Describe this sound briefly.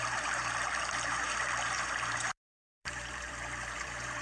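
Waterfall pouring onto rocks into a whitewater stream: a steady, even rush of falling water.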